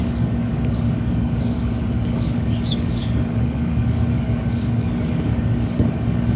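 Steady low hum with birds chirping a few times around the middle, and a soft thump about five and a half seconds in as she comes down on the folding gym mat.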